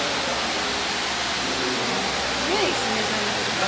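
Electric pedestal fan running, a loud steady rush of air noise.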